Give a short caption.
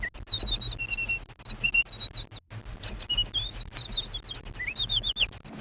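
Birds chirping and singing, many short high calls overlapping.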